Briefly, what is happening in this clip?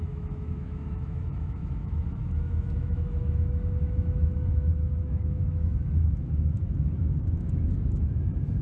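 Jet airliner's engines spooling up to takeoff thrust, heard inside the cabin.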